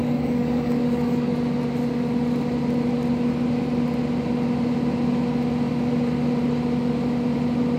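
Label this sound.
mattock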